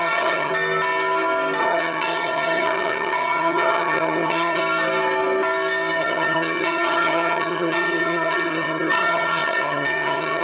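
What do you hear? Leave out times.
Several church bells swinging and ringing together in a peal, heard close up in the belfry: a steady stream of overlapping strokes over long, sustained ringing tones.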